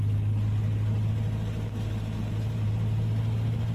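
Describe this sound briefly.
Vehicle engine and road noise heard from inside the cabin while driving: a steady low hum that swells louder briefly a few times.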